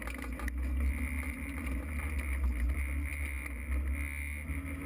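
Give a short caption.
Open-wheel dirt race car heard from the cockpit.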